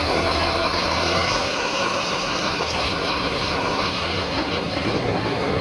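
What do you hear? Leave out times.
Diesel engine of an M41 class diesel-hydraulic locomotive running close by, a steady low throb.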